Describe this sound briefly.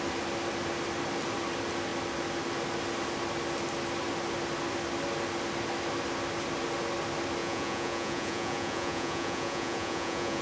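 Steady running noise heard inside a city transit bus, from its engine and ventilation, with a constant mid-pitched hum over a hiss.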